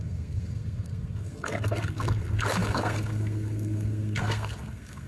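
A hooked trout thrashing at the lake surface as it is played in, with splashes in the middle of the clip and another a little later. A steady low hum sits underneath.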